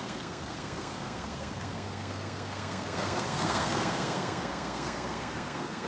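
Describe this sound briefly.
Sea waves breaking and splashing over shore rocks.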